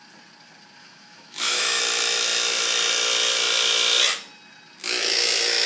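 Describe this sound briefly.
Small electric motor of a driveshaft demonstration rig driving a driveshaft through U-joints set off parallel, so the rear U-joint keeps slowing down and speeding up as it turns.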